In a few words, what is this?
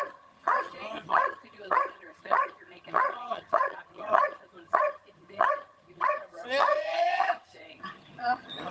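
dog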